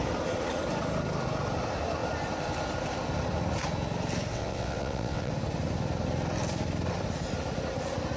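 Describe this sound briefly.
Scale RC crawler trucks' electric motors and geared drivetrains whirring as they crawl over rocks and through shallow stream water.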